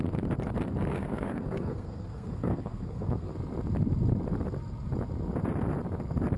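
Wind buffeting the microphone of a handlebar-mounted GoPro Hero 2 on a moving bicycle: a loud, deep, uneven rush that eases briefly a couple of times.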